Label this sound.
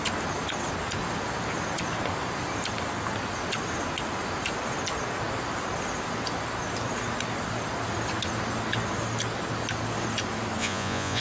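eating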